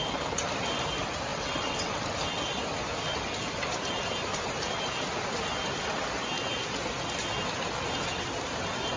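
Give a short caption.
Hail and heavy rain falling on a gazebo roof and a wooden deck: a steady, dense patter.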